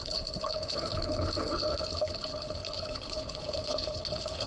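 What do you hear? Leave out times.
Underwater ambience picked up through a camera housing: a dense crackle of small clicks over a steady hum.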